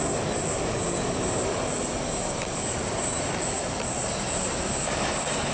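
CAF-built CPTM Série 8500 electric train approaching the station with a steady rumble. Over it, insects chirp in a high pulsing trill about two to three times a second.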